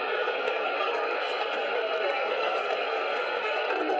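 Steady, loud static hiss with a few faint ticks.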